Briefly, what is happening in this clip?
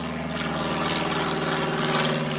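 Continental A-65 four-cylinder air-cooled engine and propeller of a light homebuilt airplane flying past overhead.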